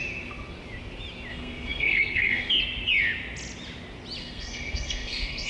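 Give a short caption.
Small birds chirping and twittering in clusters of quick high notes over a faint steady hiss.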